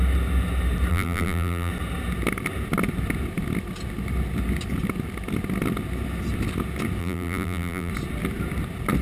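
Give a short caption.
Cockpit noise of an Airbus A330-200 taxiing: a steady low rumble from the running engines and the rolling aircraft, with a few sharp knocks along the way.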